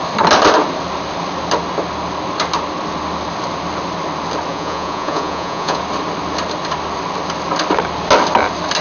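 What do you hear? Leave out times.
Metal clicks and clatter of a screwdriver and lock parts against the sheet-steel lock bar of a file cabinet as an old Office Specialty lock is taken out.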